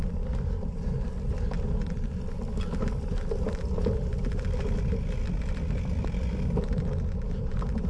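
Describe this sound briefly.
Steady, loud rumble of wind on the microphone and cyclocross bike tyres rolling over rough off-road ground during a race.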